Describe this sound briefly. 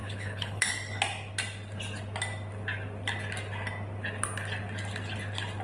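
Metal spoon stirring a thick, oily marinade in a glass bowl, with irregular scraping and clinking of the spoon against the glass.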